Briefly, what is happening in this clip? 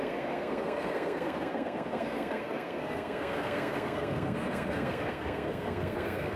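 Train passing.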